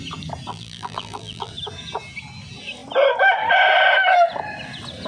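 Chickens: chicks peeping and a hen clucking as they peck, with a rooster crowing once for about a second and a half, starting about three seconds in.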